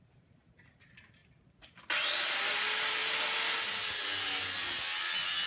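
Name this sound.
angle grinder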